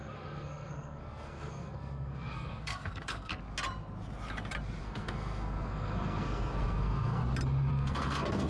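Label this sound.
truck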